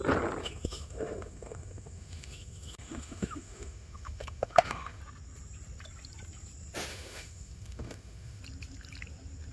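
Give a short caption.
Food being served and handled: a spoon scooping and sloshing fish curry in a clay pot.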